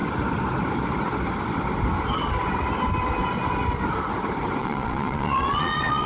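Very young white Persian kittens mewing: a long, faint mew about two seconds in, then a louder mew near the end that rises in pitch. A steady low rumble runs underneath.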